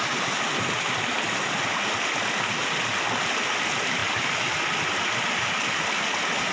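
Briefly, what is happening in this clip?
Shallow jungle stream rushing steadily over rocks as a continuous hiss of water.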